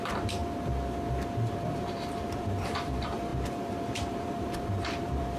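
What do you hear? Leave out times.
Irregular small clicks and ticks of a hand crimping tool squeezing a butt connector onto a headlight wire, with the wires being handled, over a faint steady hum.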